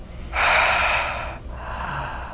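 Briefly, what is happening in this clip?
A person breathing slowly and heavily right at the microphone.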